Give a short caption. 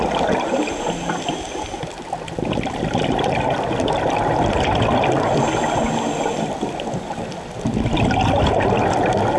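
Scuba exhalation bubbles rushing and gurgling up from a diver's regulator, heard underwater.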